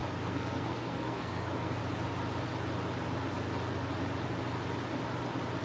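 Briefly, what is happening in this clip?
A fan running steadily: an even airy hiss with a low hum underneath.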